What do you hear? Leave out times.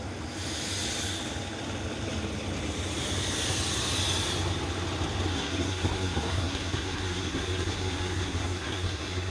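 GE diesel-electric locomotive of the Thai GEK class (number 4040), heading a suburban passenger train, approaching and drawing in to stop. Its low engine drone grows steadily louder.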